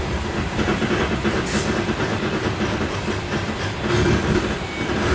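Passenger coach of a local train heard from inside as it runs on the track: a steady low rumble of the wheels and running gear, with scattered faint clicks.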